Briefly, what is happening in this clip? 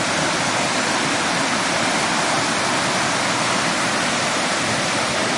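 Steady rush of water pouring over rocks in a shallow stream below a waterfall.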